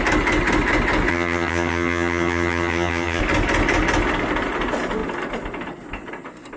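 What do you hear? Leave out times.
Two-cylinder Simpsons S217 diesel engine of a TAFE 25 DI tractor idling with a fast, even knock.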